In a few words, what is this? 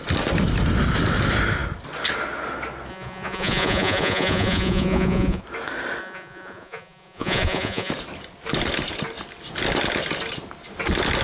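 model engine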